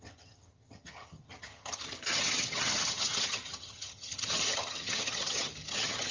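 Plastic freezer bag crinkling and rustling as it is handled, a few faint clicks at first, then dense and loud from about one and a half seconds in.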